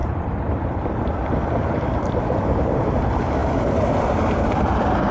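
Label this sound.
road traffic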